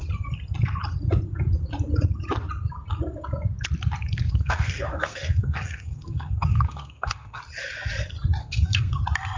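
Close-miked eating sounds: a person chewing food with many short, wet clicks and smacks of the mouth, over a steady low rumble.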